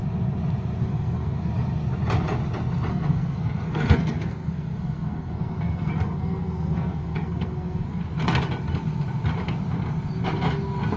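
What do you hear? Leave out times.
Tata Hitachi crawler excavator's diesel engine running steadily under load, with scattered clanks and knocks from the steel bucket and tracks as it scrapes and levels soil and rock.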